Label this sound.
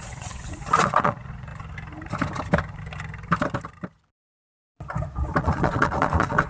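boat engine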